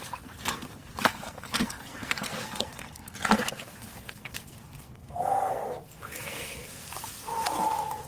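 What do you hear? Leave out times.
Hands digging and groping in wet mud and muddy water: repeated squelches, slaps and sloshing, with fish flapping in the shallow mud.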